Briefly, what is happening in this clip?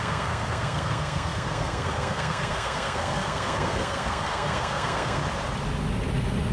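Harvest machinery running steadily with a deep engine drone.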